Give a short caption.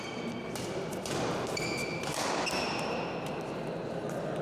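Badminton play on an indoor court: sharp racket strikes on the shuttlecock at irregular intervals, with short high squeaks of court shoes between them.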